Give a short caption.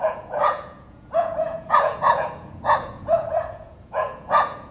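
A dog barking over and over in quick runs of sharp barks, with short pauses between the runs: the persistent nuisance barking that a neighbour complains of.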